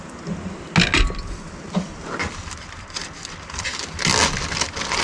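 Plastic food packaging being handled and crinkled, with a few sharp knocks of items set down, the loudest about four seconds in.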